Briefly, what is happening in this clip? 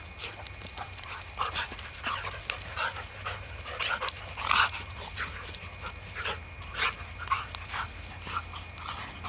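Two standard poodles playing together, making many short, high-pitched whines and yips in irregular bursts, with panting.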